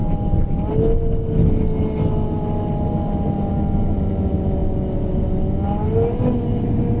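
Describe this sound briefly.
Inside a moving 2014 MAN Lion's City CNG bus: its E2876 natural-gas engine and ZF Ecolife automatic transmission whining over a heavy low rumble.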